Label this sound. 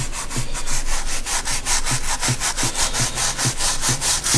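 brush scrubbing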